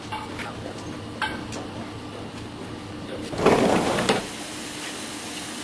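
Core drill grinding machine running with a steady hum, with a few sharp clicks and a short, loud rasping burst about three and a half seconds in.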